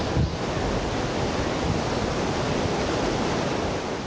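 Steady rush of wind on the microphone, with gusty low buffeting, easing slightly near the end.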